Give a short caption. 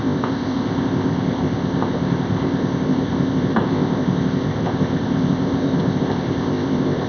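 Steady low machine hum, with a few faint light clicks.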